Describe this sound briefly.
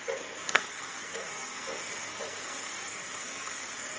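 Pot of oil-and-vinegar marinade at the boil.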